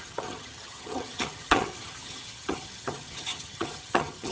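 Wooden spatula stirring and scraping sautéed onions, capsicum and cabbage in sauce around a nonstick wok, in a dozen or so quick, irregular strokes over a steady sizzle.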